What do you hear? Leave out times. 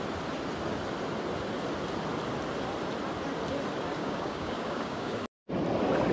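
Fast-flowing muddy river water rushing steadily over shallows.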